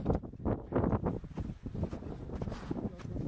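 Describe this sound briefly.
Wind buffeting the camera microphone in gusts, with indistinct talk between climbers.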